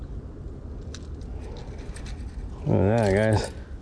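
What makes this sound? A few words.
voice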